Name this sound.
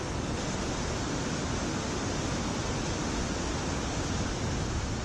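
river rapid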